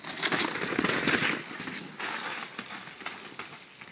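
A downhill mountain bike riding past close by on loose, wet dirt: tyres crunching and skidding with a rattle of the bike, loudest about half a second in, then fading as it rides away.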